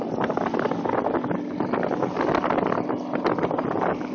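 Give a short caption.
650-horsepower jet boat running flat out with a steady engine drone, mixed with wind gusting on the microphone.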